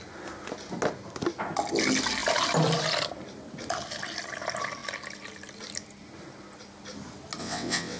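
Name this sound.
pouring water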